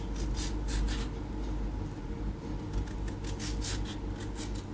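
A kitchen knife slicing through a courgette held in the hand: a series of short, faint, crisp cutting strokes, a few near the start and a quicker run from about two and a half seconds in.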